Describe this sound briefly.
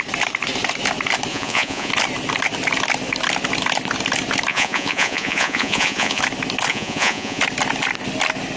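A group of footballers clapping their hands in quick, uneven claps throughout, over a low steady hum.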